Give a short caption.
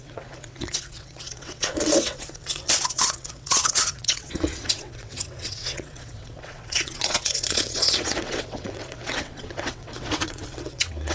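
Panipuri being eaten close to the microphone: crisp fried puri shells, filled with spicy water, crunch and crackle in repeated clusters of bites, with wet chewing between.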